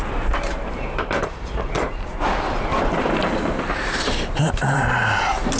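Handling sounds: several sharp knocks and clicks as a ceramic plate and a tablet are set down on a wooden table, over a steady background hiss, with a brief voiced hum near the end.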